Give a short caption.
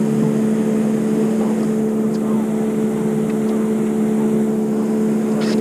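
Steady two-pitch hum of a bow-mounted electric trolling motor holding the boat in place.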